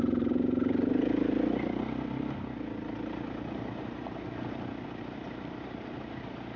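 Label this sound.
motorcycle engine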